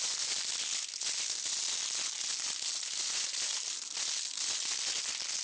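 Clear plastic packaging crinkling and crackling close up as hands unwrap it, a dense run of tiny crackles.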